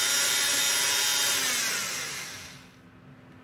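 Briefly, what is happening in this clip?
Bosch PMF 250 CES oscillating multi-tool running at a steady high speed.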